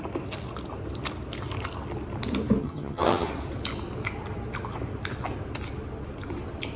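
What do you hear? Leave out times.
A person chewing a mouthful of fried kuey teow noodles, faintly, with scattered soft clicks.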